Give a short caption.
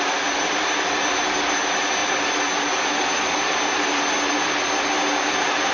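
Princess House Vida Sana personal blender running steadily as it blends a smoothie in its cup, a loud motor noise with a steady hum and a high whine.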